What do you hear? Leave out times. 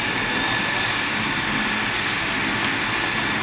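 Folder gluer for corrugated cardboard running: a steady machine drone with a held high whine, and irregular sharp clatters as the board blanks move through it.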